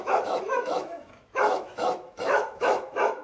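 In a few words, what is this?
dog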